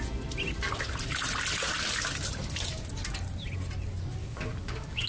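Muscovy ducklings splashing and paddling in a shallow metal tray of water, with small drips and slaps and a bigger splash about one and a half seconds in. A few brief high peeps are heard.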